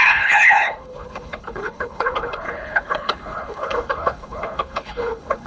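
Chickens in a cage: a rooster crows for about a second and a half at the start, then hens keep up short clucking calls.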